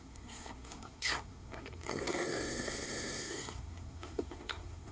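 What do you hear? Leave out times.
Slurping the last of the cereal and plant milk straight from a tipped-up bowl.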